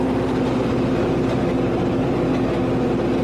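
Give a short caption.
MTZ-952 tractor's diesel engine running steadily under load while pulling a potato planter.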